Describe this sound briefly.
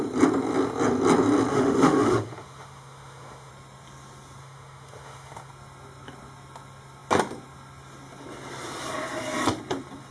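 Clunks, rattles and scraping from a CarveWright carving machine being opened and its carved board handled, over a steady low hum.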